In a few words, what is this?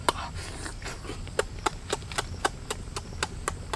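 eating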